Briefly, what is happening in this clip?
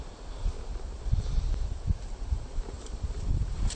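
Outdoor ambience: an irregular low rumble of wind gusting on a phone microphone, with leaves rustling and a few handling clicks.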